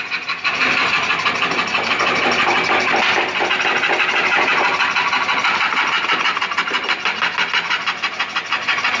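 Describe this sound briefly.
Homemade scroll saw with a wooden upper arm running, its blade stroking rapidly up and down as it cuts a curve in a wooden board, a steady fast chatter.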